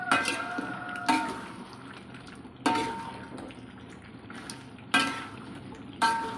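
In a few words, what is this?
spatula and wok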